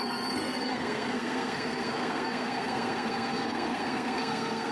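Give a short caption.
Diesel engine of a 2014 KME Severe Service pumper fire engine running as the truck pulls out of the firehouse.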